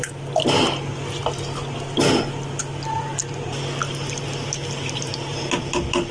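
Silicone spatula stirring raw liver pieces through thick masala marinade and oil in a pan: irregular wet squelches and small clicks, over a low steady hum.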